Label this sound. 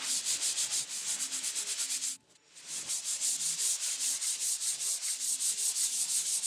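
sanding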